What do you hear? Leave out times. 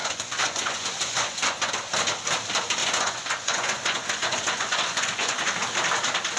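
Heavy hail pelting a paved road: a dense, steady clatter of countless small impacts with no letup.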